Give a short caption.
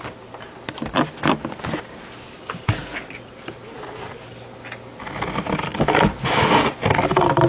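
Funko Pop cardboard box being pulled apart by hand: glued seams tearing with a buzzy rip, and the cardboard panels scraping and rustling.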